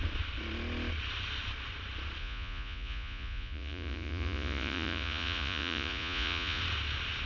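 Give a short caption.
Off-road dirt bike engine running on a trail ride, revving up and easing off again and again as the rider works the throttle and gears, over a steady rushing noise.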